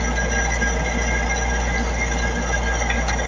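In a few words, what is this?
room hum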